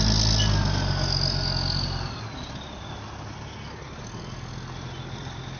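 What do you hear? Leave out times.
A 2002 Pierce Dash ladder truck's Detroit Diesel Series 60 engine running as the truck approaches and passes, growing louder.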